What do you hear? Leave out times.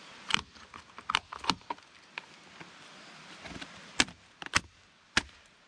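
Hammer blows.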